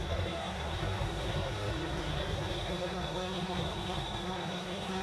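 DJI Phantom 4 Pro quadcopter hovering close by, its four propellers making a loud, steady high-pitched buzz, the pitch shifting slightly about four and a half seconds in as the motors adjust.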